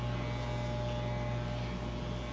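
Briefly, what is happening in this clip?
Electric hair clippers with a low comb guard running with a steady hum as they are passed over short hair at the side of the head.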